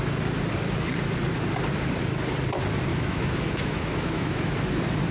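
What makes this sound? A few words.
bamboo poles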